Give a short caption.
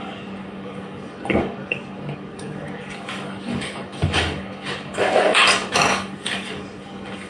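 Scattered clinks and knocks of kitchen bottles and containers being handled around a steel wok.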